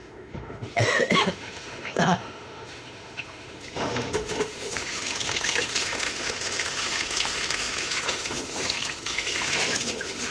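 A person's two short, loud vocal outbursts, then, from about four seconds in, a kitchen faucet running a steady stream into a stainless steel sink.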